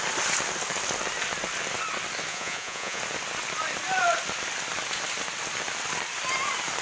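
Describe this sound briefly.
Heavy rain falling steadily onto flooded, waterlogged ground: an even hiss of downpour.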